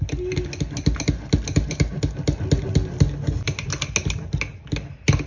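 Small wire hand whisk clicking against a glass bowl while beating powdered sugar into thick cream cheese icing: rapid, irregular clicks, several a second, stopping near the end.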